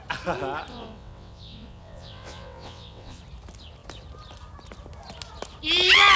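Footsteps of two people walking, a faint, fairly regular tapping, with a short vocal sound about half a second in.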